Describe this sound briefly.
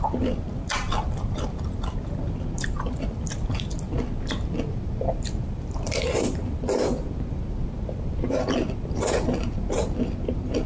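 Close-up eating sounds: irregular crunching and chewing of raw cabbage and rice noodles, with a few louder crunches scattered through.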